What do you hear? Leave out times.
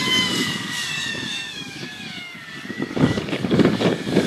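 Electric ducted fans of an FV-31 Cypher VTOL model jet whining in several pitches that shift and glide.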